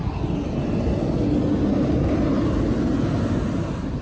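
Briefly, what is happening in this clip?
Road traffic on a busy street: the steady rumble of passing cars' engines and tyres, swelling and fading as vehicles go by.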